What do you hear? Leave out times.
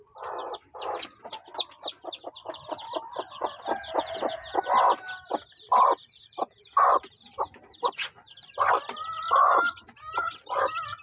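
A hen clucking over a brood of chicks feeding at a bowl.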